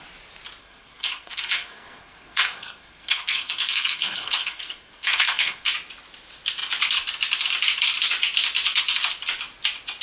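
Typing on a computer keyboard: quick runs of keystrokes with short pauses between them, the longest unbroken run in the second half.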